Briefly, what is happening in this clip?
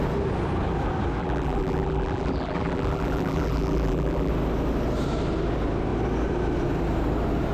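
Go-kart running at speed, heard from the driver's seat, its pitch rising and falling again and again as it speeds up and slows through the corners.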